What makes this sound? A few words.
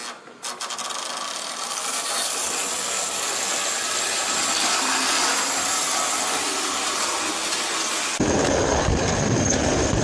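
model train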